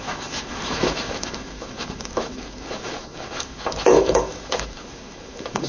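Hands and tools working on an electric water heater's plastic casing: scattered clicks and small knocks, the sharpest about four seconds in.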